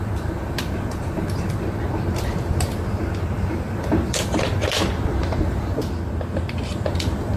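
Light plastic clicks and taps from a table lamp's power cord, inline switch and plastic socket holder being handled, with a quick cluster of sharper clicks about four seconds in, over a faint steady low hum.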